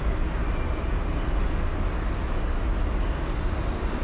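Nimki pastries deep-frying in hot oil in a karahi: a steady sizzle of bubbling oil, over a steady low rumble.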